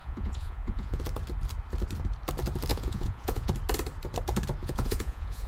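Typing on a computer keyboard: a fast, irregular run of key clicks, over a low steady hum.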